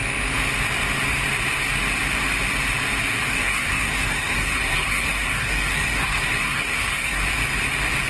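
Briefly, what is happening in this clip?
Steady wind rush on the camera's microphone from a motorcycle cruising at highway speed, with the bike's engine running underneath.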